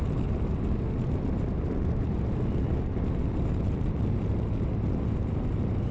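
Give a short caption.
Triumph three-cylinder motorcycle cruising at steady road speed: a continuous engine drone under a loud rush of wind and road noise, with no change in pace.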